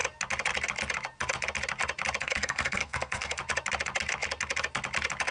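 Rapid computer keyboard typing: a quick, even stream of key clicks with a brief pause about one and a half seconds in.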